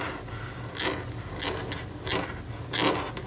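Caran d'Ache Fibralo brush-tip marker drawn across notebook paper in lettering strokes: about half a dozen short, faint, scratchy strokes.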